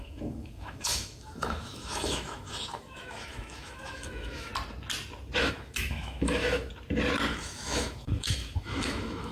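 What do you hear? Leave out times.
Close mouth sounds of eating with the fingers: irregular wet chewing, lip smacks and sucking noises, separated by short pauses.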